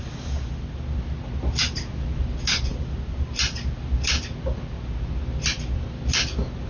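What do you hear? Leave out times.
Grooming scissors snipping through a Yorkshire Terrier cross's long leg hair.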